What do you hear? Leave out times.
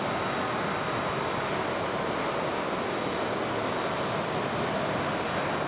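Jet airliner engines running.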